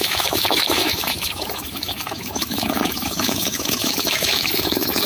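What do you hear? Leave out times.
A stream of water poured onto sandy soil, splashing and pooling into a puddle around the base of a plant.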